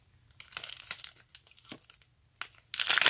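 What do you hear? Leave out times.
Foil wrapper of a Pokémon Celebrations booster pack crinkling as it is torn and peeled open from the cards. A few light crinkles.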